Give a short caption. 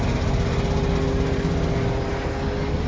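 Diesel engine of a coach bus pulling away under loud acceleration.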